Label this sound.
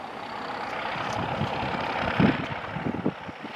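diesel locomotive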